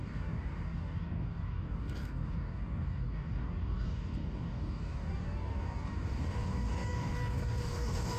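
RC speedboat's brushless motor and prop whining as the boat accelerates into a high-speed sprint: the pitch rises about four and a half seconds in, then holds high and steady, wavering briefly near the end.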